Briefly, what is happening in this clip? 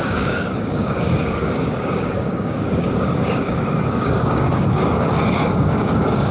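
Torch burning steadily as it heats the asphalt of a speed bump to soften it. The sound grows louder.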